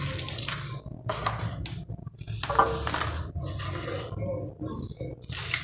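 Water splashing and dripping in uneven bursts as a mesh strainer is handled over a plastic basin, with a sharp knock about two and a half seconds in.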